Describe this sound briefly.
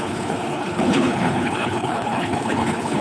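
Sumitomo hydraulic excavator's diesel engine running steadily under load while it pushes over and works an oil palm tree, with occasional sharp cracks and thuds from the trunk and roots.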